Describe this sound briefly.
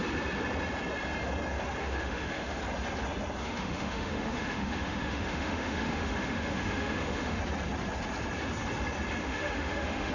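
A freight train's open wagons and tank cars rolling past, the wheels clattering steadily over the rail joints under a steady high-pitched ring. As the tail of the train goes by.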